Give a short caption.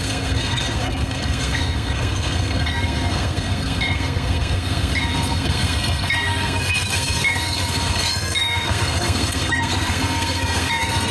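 Loaded freight train rolling past: open-top hopper cars clicking steadily as their wheels cross rail joints over a low rumble.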